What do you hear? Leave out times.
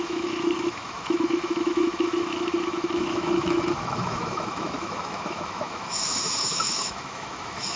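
Underwater sound on a scuba dive: steady hiss with a low hum that comes and goes.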